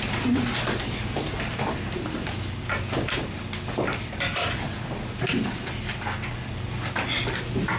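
Scattered light knocks, clicks and rustling of papers and a spiral notebook being gathered up and a person moving off, over a steady low hum. The sharpest knocks come about four seconds in and again near the end.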